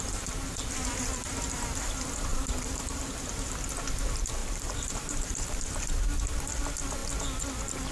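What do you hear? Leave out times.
Steady high-pitched insect drone with many small irregular ticks and clicks over a low rumble.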